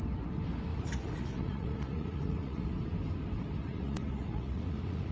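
Steady low rumble of an airliner's engines and airflow heard inside the cabin, with a faint steady hum over it and a single sharp click about three and a half seconds in.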